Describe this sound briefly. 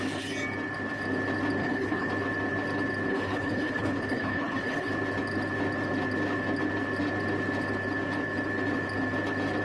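Drill press running steadily with a constant whine and hum while countersinking holes in an aluminium plate.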